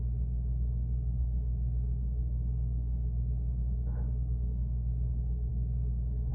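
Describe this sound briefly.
Refrigerator compressor humming steadily, picked up from inside the closed fridge.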